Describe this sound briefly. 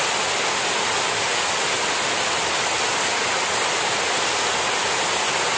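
Heavy rain pouring down steadily, an even hiss that does not let up.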